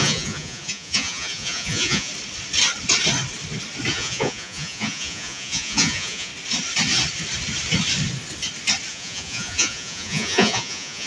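Passenger train running on the track: wheels clacking and rattling irregularly over the rails under a steady rushing hiss. The sound cuts out abruptly just before the end.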